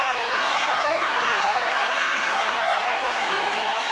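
Spectators at a kickboxing bout shouting and chattering in a steady crowd hubbub, with faint scattered calls and no distinct punch or kick impacts standing out.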